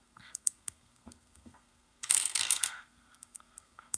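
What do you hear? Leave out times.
Small plastic LEGO plates and bricks clicking and clattering as they are handled and sorted on a wooden table. The sound is scattered sharp clicks.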